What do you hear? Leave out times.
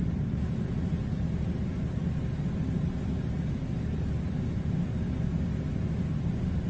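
Steady low rumble of air conditioning blowing, even in level and pitch with a faint hiss above it.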